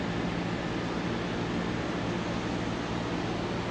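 50-ton heavy rotator tow truck's diesel engine running steadily at raised revs to drive the hydraulics while the boom lifts a loaded box truck.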